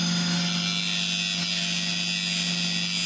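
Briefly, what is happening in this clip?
Small cut-off wheel tool cutting through the Corvette's firewall panel.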